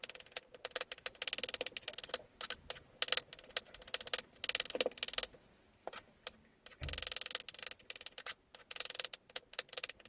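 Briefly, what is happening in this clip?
Kitchen knife chopping peeled hard-boiled eggs on a wooden cutting board: rapid runs of knocks as the blade hits the board, with short pauses between the runs.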